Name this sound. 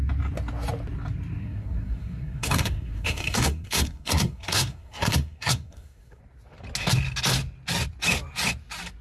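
ratchet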